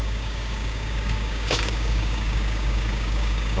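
1969 Ford Capri 1600's four-cylinder engine ticking over, a steady low drone heard from inside the cabin. A single sharp click sounds a little before halfway through.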